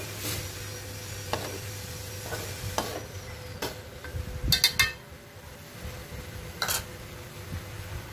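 Metal spatula stirring and scraping wet ground chili paste around an aluminium wok, with a faint sizzle, as the paste is dry-fried to cook off its water. Sharp clinks of the spatula against the wok come about halfway through and again near the end, over a low steady hum.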